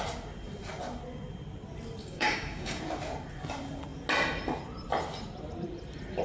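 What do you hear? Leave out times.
A spoon scraping and clinking in a bowl as gram-flour batter is stirred while water is added a little at a time.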